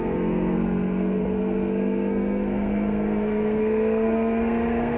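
Chrysler 440 big-block V8 of a Jensen Interceptor accelerating hard under heavy throttle, its pitch rising steadily as the revs climb, heard from inside the cabin.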